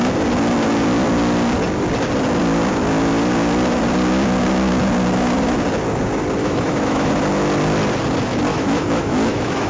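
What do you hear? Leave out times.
Off-road motorcycle engine running loud and close, its revs rising and falling again and again with the throttle as it rides a rough trail.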